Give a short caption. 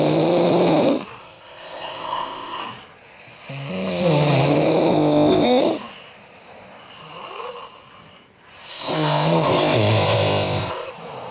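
A sleeping person snoring.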